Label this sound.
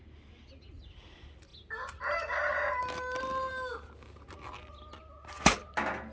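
rooster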